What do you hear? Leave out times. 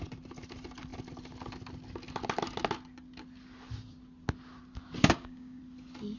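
Cardboard box of a gaming mouse being worked open by hand.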